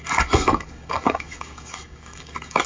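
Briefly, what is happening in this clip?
A small cardboard box being handled: a few short taps, scrapes and rustles of card.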